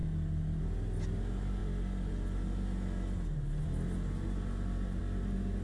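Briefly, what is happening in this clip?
A vehicle's engine running hard while being driven, its pitch rising and falling with the throttle.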